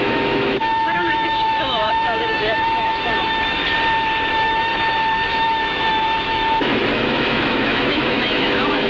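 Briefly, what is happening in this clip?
Steady whine and rumble of aircraft engines heard inside the cabin, with indistinct voices underneath.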